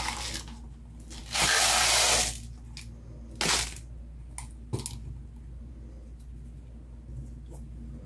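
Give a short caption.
Crushed glass wet with alcohol ink, poured from one small plastic cup into another and stirred with a wooden stir stick. The gritty scraping comes in several bursts with quiet pauses between them, as the glass is moved back and forth to coat it evenly with the ink.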